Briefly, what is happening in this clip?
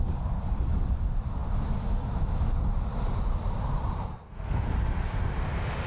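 Boeing 737-800 jet engines running with a faint high whine, heard under heavy wind buffeting on the microphone.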